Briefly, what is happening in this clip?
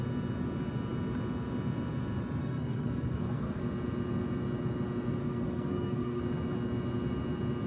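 Embraer EMB-145's rear-mounted Rolls-Royce AE 3007 turbofans heard inside the cabin during the climb after takeoff: a loud, steady rumble with high whining tones over it.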